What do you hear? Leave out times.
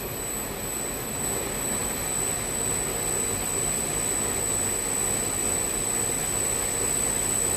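Wave soldering machine running, a steady mechanical rush of blowers and drives with a thin, steady high whine over it.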